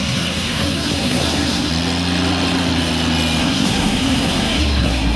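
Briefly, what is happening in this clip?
The Yanmar three-cylinder 18 hp gasoline engine of a 1988 John Deere 322 garden tractor, running steadily as the tractor is driven.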